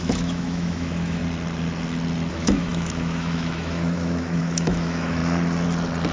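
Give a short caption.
A boat's motor running at a steady pitch, with a few sharp knocks.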